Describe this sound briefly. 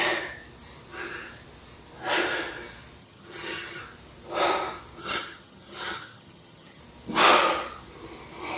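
A man breathing hard through a set of dumbbell exercises.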